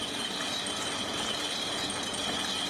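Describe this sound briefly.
A Victoriam pocket folding and gluing machine running steadily while folding and gluing cardboard envelopes.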